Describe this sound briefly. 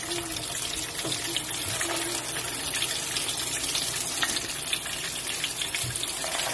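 Egg-dipped beef shami kababs sizzling as they shallow-fry in hot oil: a steady hiss with fine crackle.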